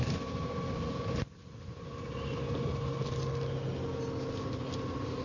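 Dennis Trident double-decker bus running, heard from on board, its engine and drivetrain rumbling under a steady high tone from its distinctive axle noise. The sound cuts out abruptly a little under one and a half seconds in, then builds back up.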